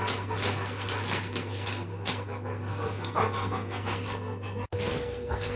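Newfoundland dog panting hard in first-stage labour, short quick breaths at about two a second. The sound breaks off briefly about four and a half seconds in, then the panting goes on.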